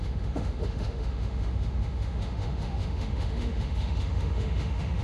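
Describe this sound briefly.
ALCo-built WDM3D diesel locomotive chugging as it pulls a train away from a station: a steady low drone with a fast, even beat of engine exhaust over it.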